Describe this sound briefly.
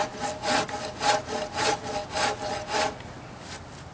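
Hand wood rasp, used on its flat side, filing out a notch in a pressure-treated yellow pine beam.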